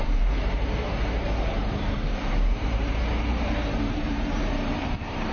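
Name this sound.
vehicle engine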